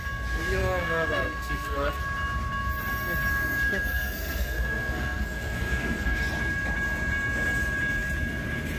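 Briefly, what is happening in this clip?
Freight train cars, boxcars and lumber-laden centerbeam flatcars, rolling steadily through a grade crossing with a continuous low rumble.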